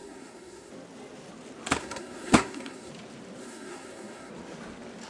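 Two sharp clacks from a lever-operated gimbap cutting machine, about half a second apart and the second louder, as its blade press comes down, over the steady background noise of a busy market.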